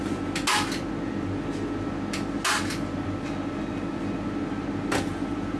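Three short scraping strokes of painting on a stretched canvas, about two seconds apart; the first two are the loudest.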